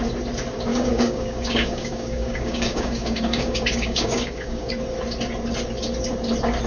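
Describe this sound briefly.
Tap water running into a sink as fishing gear is rinsed under it to wash off the salt, with small clicks and splashes from the handling over a steady low hum.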